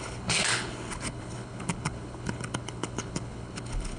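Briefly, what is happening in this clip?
Handling noise.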